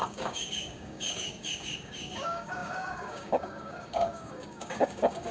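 Rooster crowing, one drawn-out call about two and a half seconds in, followed by a few short, sharp clucks.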